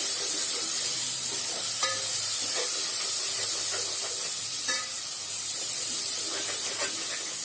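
Sliced onion frying in hot oil with tempering spices, a steady sizzle, while a metal spoon stirs and scrapes, clinking against the metal pot several times.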